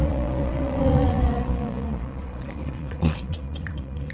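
Pug whining, one drawn-out whine of about two seconds that rises a little and falls away, followed by a few short clicks.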